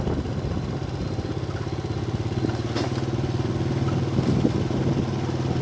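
A small motorbike engine running steadily at low, even revs as it rides along a street.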